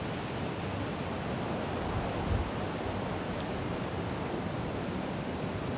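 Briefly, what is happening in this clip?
Steady, even rushing noise of outdoor ambience.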